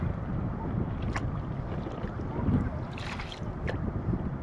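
Wind rumbling on the microphone, with a few sharp clicks and a short rush of hissing noise about three seconds in.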